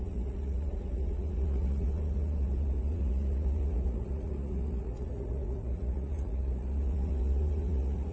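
Steady low rumble of engine and road noise inside the cabin of a moving passenger van.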